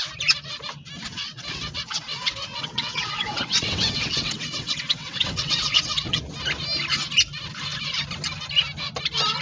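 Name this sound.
finch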